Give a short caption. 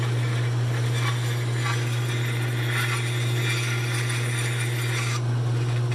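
Bandsaw running with a steady low motor hum while its blade cuts a curved corner off a thick glued-up mahogany cutting board.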